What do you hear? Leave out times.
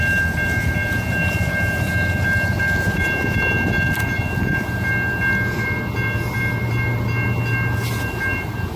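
Low rumble of approaching Norfolk Southern diesel freight locomotives.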